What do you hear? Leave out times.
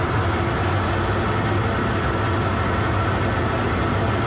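Military jet aircraft engine noise.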